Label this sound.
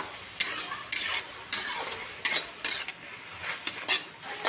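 spatula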